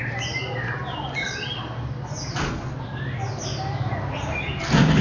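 Small birds chirping over and over in short high calls, above a low steady hum, with one sharp click about halfway. Near the end, water poured from a pot starts splashing onto a tiled floor.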